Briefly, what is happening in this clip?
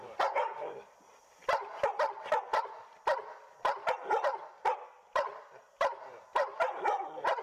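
Labrador retrievers barking excitedly in quick repeated runs, eager for a held ball to be thrown.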